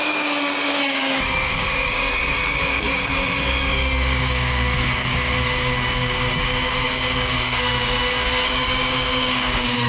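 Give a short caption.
Handheld rotary tool spinning up and running at high speed with a wire brush wheel polishing a metal figurine.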